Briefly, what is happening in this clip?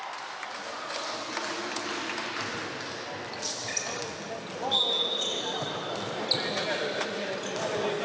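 A handball bouncing on a wooden sports-hall floor as players dribble and pass, among shouted calls from players and coaches, all echoing in the large hall.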